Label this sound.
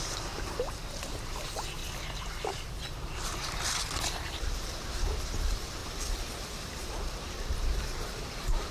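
rustling reeds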